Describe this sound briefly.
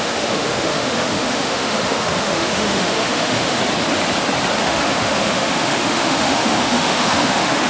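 Fast, shallow mountain stream rushing over rocks in a steady white-water rush that grows gradually louder.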